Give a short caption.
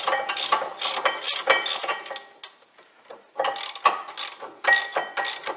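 Hand ratchet clicking in repeated strokes as a 12-point socket winds in the front brake caliper slider bolts.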